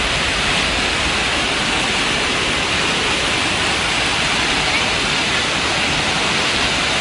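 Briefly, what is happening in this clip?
Floodwater rushing down a street, a steady, even rush of water.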